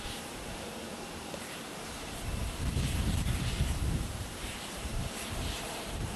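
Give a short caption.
Boeing 777-200ER airliner on final approach, its twin GE90 turbofans giving a steady jet rush and whine at low landing thrust.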